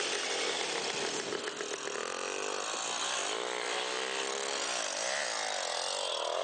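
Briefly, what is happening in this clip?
Small two-stroke motorcycle engine revving hard, its pitch rising and falling over and over as the throttle is worked.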